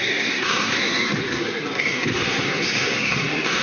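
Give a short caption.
Badminton rally: rackets hitting the shuttlecock with sharp strikes, and players' shoes thudding and squeaking on the court floor, with the echo of a large hall.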